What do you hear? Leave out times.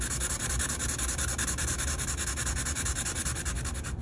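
Red fine-point Sharpie permanent marker scratching on paper in quick back-and-forth coloring strokes.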